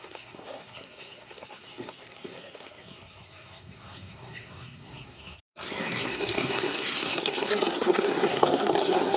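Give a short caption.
Pigs squealing and grunting.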